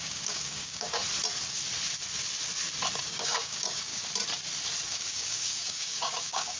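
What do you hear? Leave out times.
Pad thai noodles stir-frying in a steel wok: a steady sizzle, with a metal spatula repeatedly scraping and clinking against the pan.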